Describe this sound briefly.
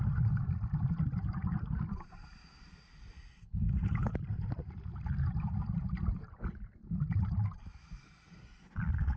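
A scuba diver breathing through a regulator underwater.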